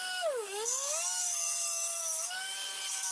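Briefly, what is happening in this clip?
Small air-powered cut-off grinder whining as its disc grinds the teeth of a reciprocating saw blade, giving each tooth back its hook.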